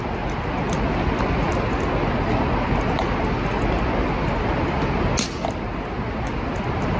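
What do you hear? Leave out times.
Wood fire in a steel campfire ring crackling.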